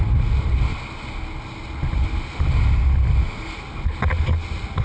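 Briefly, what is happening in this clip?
Rigid inflatable boat running fast over choppy sea, heard muffled through a waterproof camera housing.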